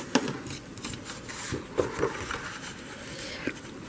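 Small craft scissors snipping through a sheet of scrapbook paper in a few faint, scattered cuts, with light paper handling.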